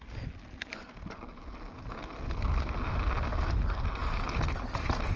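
Commencal downhill mountain bike rolling down a gravelly dirt trail, with wind rumbling on the action camera's microphone and scattered clicks and rattles from the bike and tyres. The rumble grows much louder about two seconds in as the bike picks up speed.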